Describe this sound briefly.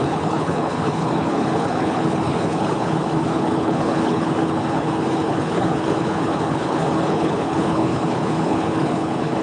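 Steady in-cabin drone of an Airbus A320's IAE V2500 turbofans and rushing airflow during the climb after takeoff, with a constant hum underneath.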